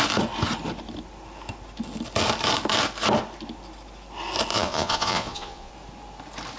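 Broad-bladed kitchen knife slicing an onion on a wooden chopping board: crisp cuts through the onion with the blade knocking on the board, in three short runs with pauses between.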